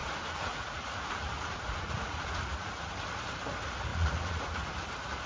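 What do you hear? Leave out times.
Steady rain falling.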